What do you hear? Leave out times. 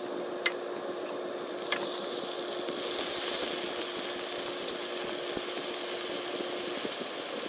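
Food frying in a nonstick pan, with sharp taps and scrapes of a silicone spatula as chopped onion is stirred in hot oil.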